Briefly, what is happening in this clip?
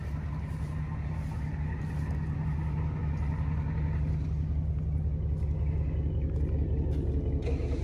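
Motor vehicle driving.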